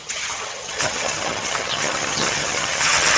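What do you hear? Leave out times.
Water pouring over concrete steps into a pool as it fills.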